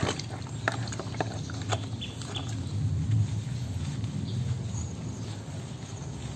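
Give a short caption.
Water splashing and sloshing in a plastic basin as a wet puppy is washed by hand.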